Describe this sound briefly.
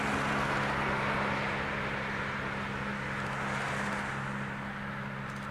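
Boeing KC-135R Stratotanker's four CFM56 turbofan jet engines running loud as the tanker flies a pass.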